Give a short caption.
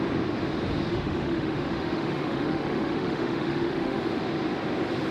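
Jet airliner's engines at takeoff thrust as a Boeing 787-9 takes off: a loud, steady rumble with a droning tone.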